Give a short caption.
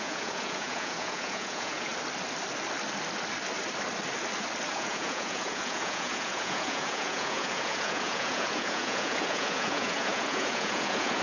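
Rain-swollen rambla, a normally dry gully now running with storm runoff, rushing and splashing over rocks in shallow white water. A steady, loud rush.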